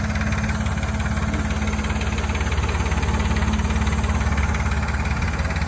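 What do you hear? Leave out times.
Morooka MS-25 crawler loader's Isuzu diesel engine running at raised revs.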